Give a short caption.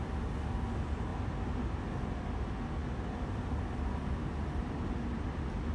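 Running noise heard inside a Sydney Trains K set double-deck electric train travelling at speed: a steady rumble of wheels on rail, with faint steady whining tones above it.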